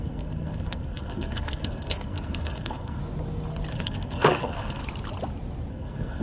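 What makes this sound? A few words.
fishing pliers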